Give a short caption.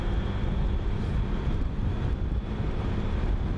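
Motorcycle ride recorded on a helmet camera: the engine runs at a steady cruising speed under a constant rumble of wind and road noise on the microphone.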